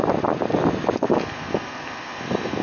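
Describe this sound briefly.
Construction-site machinery noise.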